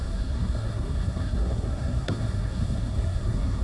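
Steady low background rumble with a faint constant high-pitched whine, and one sharp computer mouse click a little over two seconds in.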